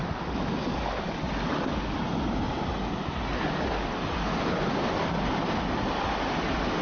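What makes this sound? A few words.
sea waves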